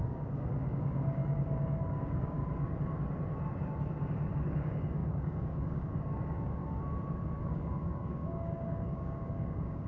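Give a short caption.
CC206 diesel-electric locomotive hauling passenger coaches slowly past: a steady low engine drone with rolling wheel noise, and a few faint brief squealing tones above it.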